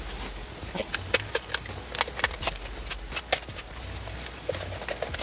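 Poultry shears snipping through a raw turkey's rib bones along the backbone: a run of sharp, irregular snaps and crunches, thickest in the middle, with a few more near the end.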